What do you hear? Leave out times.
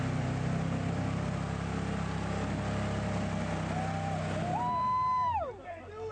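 Off-road Jeep's engine revved hard again and again as it churns through deep mud, the revs climbing and falling several times.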